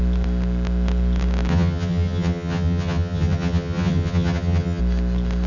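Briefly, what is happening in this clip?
Loud, steady electrical mains hum with crackling static from the stage sound system.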